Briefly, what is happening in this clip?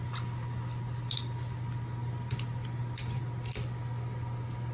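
Scattered small metal clicks and taps as a 1911 pistol's steel recoil spring plug is pressed into the slide under spring tension with a barrel bushing wrench, and the bushing is turned.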